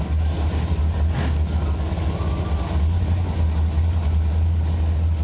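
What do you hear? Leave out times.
Holden VT Commodore running at high revs through a rolling burnout, its rear tyres spinning in their own smoke. The sound is loud and continuous.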